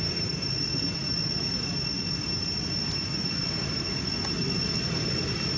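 Steady, high-pitched chorus of cicadas, holding the same pitch without a break, over a low, noisy rumble.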